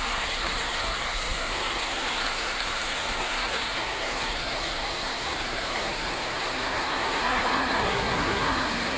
大鶯路, Daxi Dist., Taoyuan City - stream
stream, Cicada and bird sound, Traffic sound
Taoyuan City, Taiwan, 8 August 2017